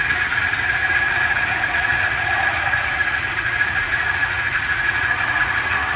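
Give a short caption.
ESU LokSound sound decoder in an N scale Alco C420 model playing its Alco diesel engine sound at low throttle, a steady drone from the model's small speaker as the locomotive creeps along the track.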